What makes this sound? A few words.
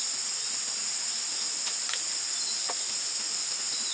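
insects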